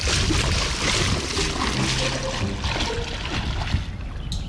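Shallow lake water sloshing and trickling around a person's legs as he wades in.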